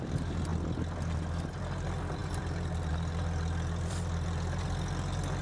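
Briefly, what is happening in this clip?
Off-road vehicle's engine running steadily while driving slowly over a rocky dirt track.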